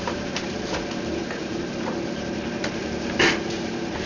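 Scattered faint clicks and rustles of a person shifting and straining in a chair, with a short hiss, like a sharp breath, about three and a half seconds in.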